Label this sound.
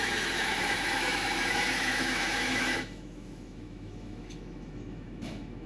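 coffee grinder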